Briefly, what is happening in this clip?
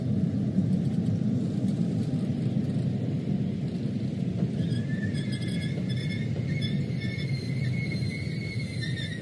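Long Wiebe track-construction train of yellow machine wagons rolling past, a steady rumble of wheels on rail.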